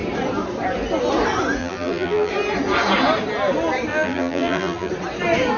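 Several people talking at once, overlapping chatter with no single clear voice.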